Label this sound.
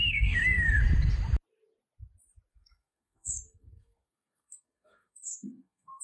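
songbird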